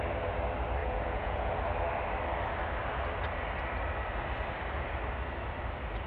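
Jet engines of a Boeing 787-10 taxiing, heard from across the airfield as a steady rumble and hiss with a faint whine.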